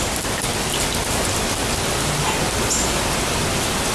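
A few faint, sharp ticks of a small dog's claws on a concrete patio, under a steady background hiss. The ticks cluster in the first second, with another near three seconds.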